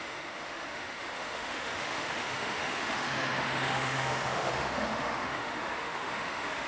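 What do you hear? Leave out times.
Vehicles of a heavy-transport convoy driving past one after another.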